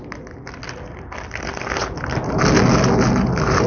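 Clear plastic bag and plastic wrap crinkling as hands pull a wrapped item out: faint scattered crackles at first, growing into steady louder crinkling about halfway through.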